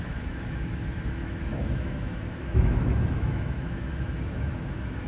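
Steady low rumble and hum of a depot turntable slowly turning a Rhaetian Railway Ge 6/6 II electric locomotive. About two and a half seconds in there is a louder low thud that fades over a second.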